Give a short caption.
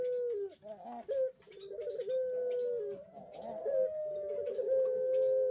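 Domestic ringneck doves (Barbary doves) cooing, one low coo after another with hardly a pause, the calls at times overlapping.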